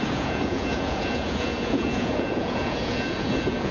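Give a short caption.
Freight cars rolling past at trackside: a steady rumble of steel wheels on rail with clickety-clack over the joints, and a faint steady high whine above it.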